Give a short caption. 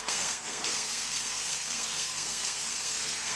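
Carpet extraction wand rinsing a carpet: a steady hissing rush of water spray and suction over the low hum of the extraction machine, dipping briefly a few times between strokes.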